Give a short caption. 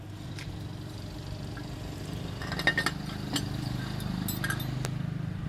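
Sharp metal clinks as a hydraulic bottle jack and its steel handle are handled and set under a truck's axle, over the low hum of a heavy vehicle's engine that grows louder.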